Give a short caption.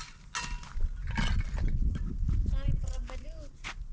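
Block-laying work on cement blocks: a run of sharp knocks and scrapes over a low rumble.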